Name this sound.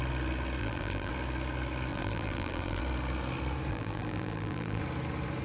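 tractor engine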